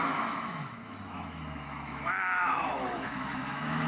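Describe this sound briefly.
Mercedes-AMG S65's twin-turbo V12 revved at a standstill through a catless exhaust with its valves open.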